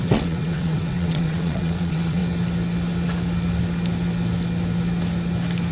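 Puppies lapping milk from a stainless steel bowl, faint wet ticks and one sharper click just under half a second in, over a steady low hum.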